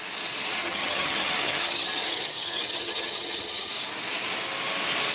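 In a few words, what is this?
metalworking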